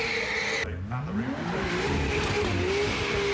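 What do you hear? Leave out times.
High-performance cars making smoky launches off a start line: an engine held at high revs while the tyres spin and squeal.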